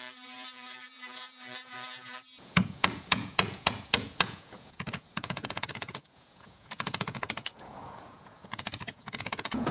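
A cordless oscillating multi-tool buzzing in short pulses as it cuts into wooden window trim. About two and a half seconds in it gives way to a hammer striking a wood chisel: a run of sharp blows about four a second, then several quicker, lighter runs of taps.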